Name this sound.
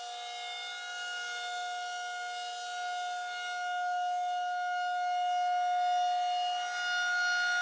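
tornado siren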